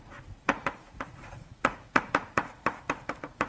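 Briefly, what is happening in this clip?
Chalk tapping on a blackboard as a formula is written out.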